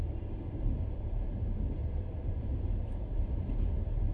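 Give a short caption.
A passenger train running steadily on the rails, heard on board as a continuous low rumble. Other trains are passing close alongside on the adjacent track.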